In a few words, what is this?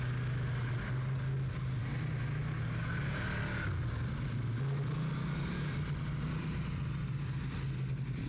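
UTV engine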